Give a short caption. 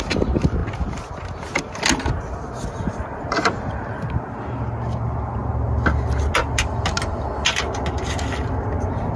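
Clothing rubbing against the microphone and handling noise as the phone is moved about, with several sharp clicks and taps.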